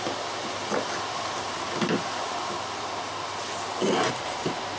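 Wooden parts of a book stand knocking and shifting on a wooden workbench: a handful of separate dull knocks about a second apart, with the loudest and longest near the end.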